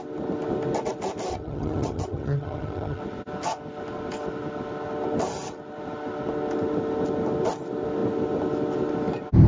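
Milwaukee cordless ratchet spinning a 5/8 in U-bolt nut off a golf cart's rear leaf spring. It runs in a string of short bursts of motor whir and rasping metal, loudest near the start and again about five and a half seconds in.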